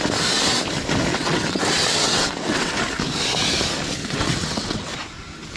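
Nylon fabric rustling in three swishes about a second and a half apart, with scattered small clicks and knocks: down trousers being handled out of their stuff sack and pulled on.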